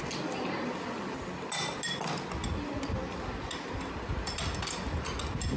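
Crockery and cutlery clinking at a dining table during a meal: two sharp clinks about two seconds in and a scatter of lighter ones later, with a dull knock near the end.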